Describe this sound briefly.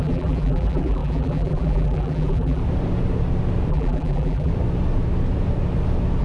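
Steady engine and road noise inside a truck cab cruising at highway speed: a constant low drone with an even engine hum beneath it.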